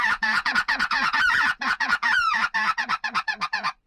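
Hand-held goose call blown in a fast run of short, cracking honks and clucks, about five a second, cutting off suddenly just before the end.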